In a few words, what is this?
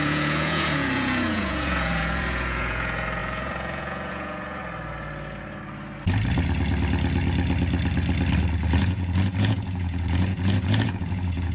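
car engine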